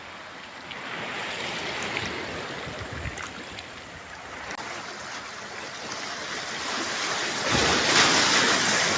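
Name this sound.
sea waves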